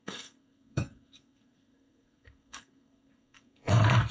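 A wooden board scraped and tapped against a glass bowl in a few short strokes in the first second, knocking grated processed cheese into it. About four seconds in the board is set down on the wooden table with a loud clatter, followed by a second knock.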